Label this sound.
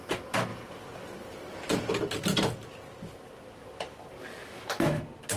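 vacuum cleaner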